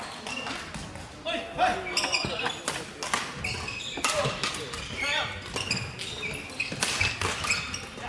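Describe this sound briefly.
Badminton play echoing in a large gym hall: repeated sharp racket hits on a shuttlecock and footfalls on the wooden court, over a steady background of many voices.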